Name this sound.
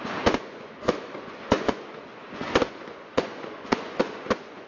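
fireworks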